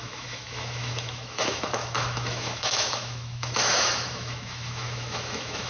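Plastic bag and bubble wrap crinkling and rustling as a packed model horse is unwrapped by hand, in short crackles. One sharp crack about three and a half seconds in is the loudest sound.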